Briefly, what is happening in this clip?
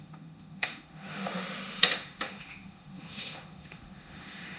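Wooden wardrobe doors being handled.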